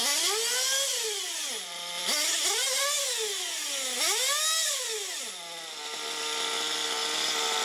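RB Concepts C4 two-stroke nitro engine in an RC truggy on its first run, revved three times, its pitch climbing and falling back each time, then settling to a steady fast idle.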